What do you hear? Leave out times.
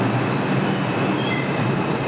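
New York City subway train pulling into an underground station: a loud, steady rumble of wheels and motors with clatter over the rail joints.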